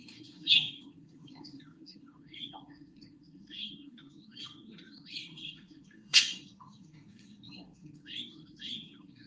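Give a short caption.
Budgerigars chirping.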